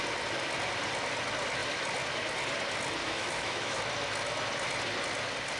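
Turbocharged diesel engine of an International 1486 pro stock pulling tractor running loud and steady at the end of a pull, dropping off slightly near the end.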